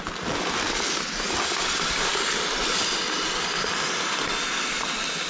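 A sleeping pad being blown up by mouth: breaths pushed into its valve, heard as hissing air over the steady rush of a small waterfall.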